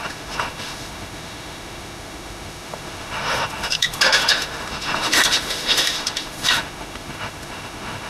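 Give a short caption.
Metal crab tongs and a wire-mesh crab trap clinking and rattling as crabs are picked out of the trap.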